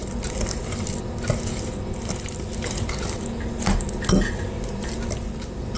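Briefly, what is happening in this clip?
A wire whisk working butter and sugar in a ceramic bowl.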